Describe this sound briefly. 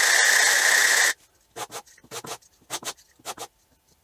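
Hand sanding plywood on sandpaper.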